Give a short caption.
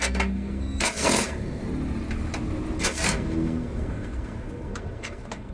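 DeWalt cordless impact driver running bolts into a washing machine's transmission mounting.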